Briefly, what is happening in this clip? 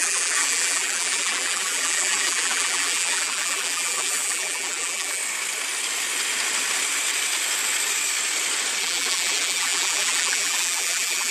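Battery-powered TrackMaster Gordon toy train engine's small electric motor whirring steadily as it hauls a long line of plastic coaches along plastic track.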